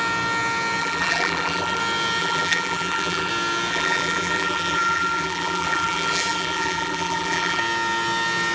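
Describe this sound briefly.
Wood moulding machine (Liyang MB9015H) running and cutting a wood strip as feed rollers push it through, a steady machine noise with several held tones over a hiss.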